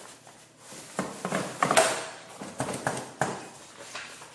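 Jogging stroller canopy being fitted onto the frame by hand: fabric rustling with a run of plastic knocks and clicks, loudest about two seconds in.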